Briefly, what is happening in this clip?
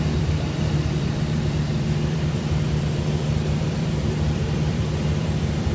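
Cabin drone of a 1998 Cessna 172R in flight, its four-cylinder Lycoming engine and propeller running at a steady, unchanging pitch, heard from inside the cockpit.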